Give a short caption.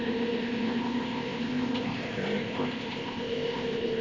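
Surface grinder wet-grinding a metal plate.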